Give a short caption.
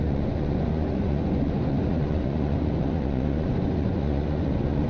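Helicopter in flight, heard from inside the cabin: steady, loud engine and rotor noise.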